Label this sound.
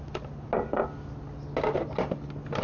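food processor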